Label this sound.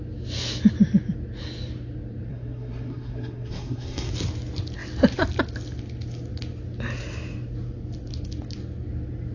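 squeaky toy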